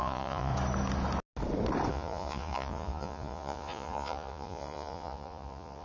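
Skateboard wheels rolling on concrete, with a few sharp board clacks, the loudest about two and a half seconds in. The sound drops out briefly about a second in.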